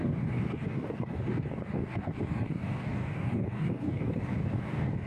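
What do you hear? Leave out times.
A fishing boat's engine drones steadily.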